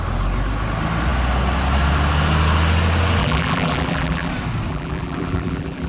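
A bus drives past close by. Its engine hum and tyre noise grow louder to a peak about two and a half seconds in, then fade back into steady roadside traffic noise.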